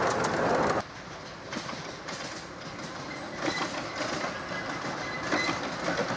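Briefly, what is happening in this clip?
Double-headed miniature coal-fired steam train drawing closer, its wheels clicking over the rail joints and growing steadily louder.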